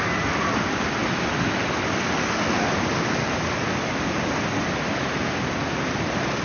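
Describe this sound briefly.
Whitewater of a large river rapid at high flow, about 6000 cfs, rushing steadily with no let-up.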